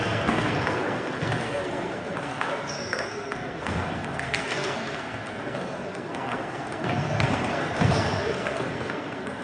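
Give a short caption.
Table tennis balls clicking off bats and tables at several tables at once, an irregular stream of sharp clicks, with frequent short high-pitched squeaks and a background of voices.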